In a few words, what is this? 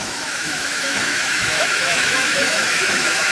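steam locomotive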